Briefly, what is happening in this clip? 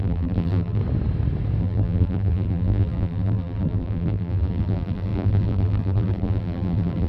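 Kawasaki ER-6n's parallel-twin engine running steadily at road speed, mixed with wind rushing over the microphone.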